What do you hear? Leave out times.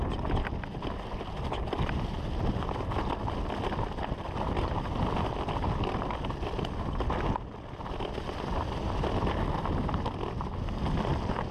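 Wind buffeting the microphone of a mountain bike's on-board camera while riding fast down a dirt trail, with tyres rumbling and the bike rattling over the rough ground.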